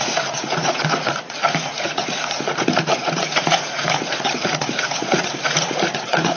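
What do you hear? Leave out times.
A spoon stirring thin semolina cake batter in a plastic bowl: rapid, continuous clicking and scraping of the spoon against the bowl as the batter is mixed after the milk goes in.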